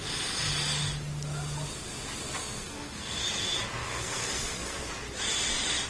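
A person breathing close to the microphone: a few soft, hissy breaths, each about half a second to a second long, every second or two.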